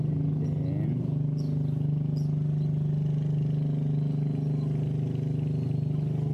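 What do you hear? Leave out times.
Engine running steadily at idle, a constant low hum that does not change.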